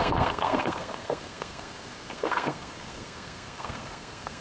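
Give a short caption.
Water splashing and sloshing as a hooked wels catfish thrashes at the side of an inflatable pontoon boat, in irregular bursts with knocks.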